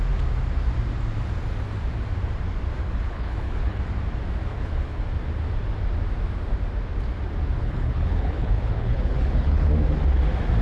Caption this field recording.
"Saturday market without plastic waste in the time of COVID19", Soundwalk, Chapter XCII of Ascolto il tuo cuore, città. I listen to your heart, city, Saturday, May 30th 2020. Walking to Corso Vittorio Emanuele II and in outdoor market of Piazza Madama Cristina, eighty-one days after (but day twenty-seven of Phase II and day fourteen of Phase IIB and day eight of Phase IIC) of emergency disposition due to the epidemic of COVID19. Start at 2:52 p.m. end at 3:19 p.m. duration of recording 27'05'', The entire path is associated with a synchronized GPS track recorded in the (kml, gpx, kmz) files downloadable here: